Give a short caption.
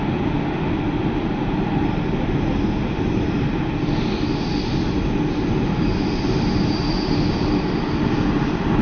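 Athens Metro Line 3 train running at speed, heard from inside the passenger car: a steady rumble and rush of wheels on rail.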